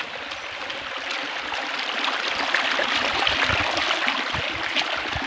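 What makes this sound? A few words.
stream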